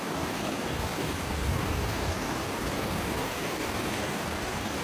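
Muddy floodwater rushing down a street as a fast torrent, a steady rush of water noise.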